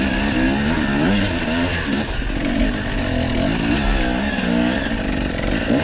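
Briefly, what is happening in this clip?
Enduro dirt bike engine, heard close from the rider's seat, revving up and down continually as the bike climbs a rocky, muddy trail. Scattered knocks and clatter from the bike over stones mix with the engine.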